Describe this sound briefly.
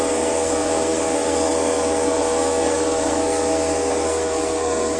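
Small electric motor spinning the fan of a cardboard air-cooler model: a steady electric hum and whine.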